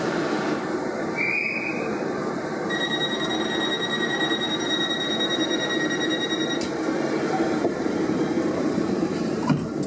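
Class 455 electric multiple unit pulling away, heard from inside the carriage over its steady running noise. About two and a half seconds in, the high-pitched whine of its new Vossloh AC traction pack starts, holds one pitch, and cuts off suddenly about six and a half seconds in. A brief rising tone comes about one and a half seconds in.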